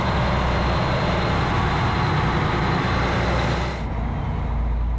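Steady low rumble with a loud rushing hiss, as of a sportfishing boat underway: engine drone with wind and water noise. About four seconds in, the hiss drops away abruptly, leaving the rumble.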